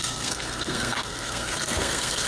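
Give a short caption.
Eggs frying in a cast-iron skillet: a few sharp knocks.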